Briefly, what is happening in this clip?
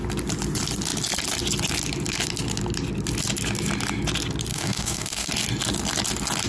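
Plastic wrapper of a 2001 Upper Deck Golf trading-card pack crinkling and tearing as hands work at a pack that resists opening. Quieter handling comes first.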